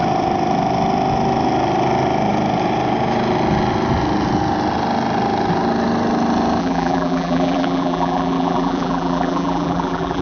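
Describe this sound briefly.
Vee-twin Stirling outboard engine, two LPG-fired alpha engines on a common crankshaft, running steadily with a hum of several held tones.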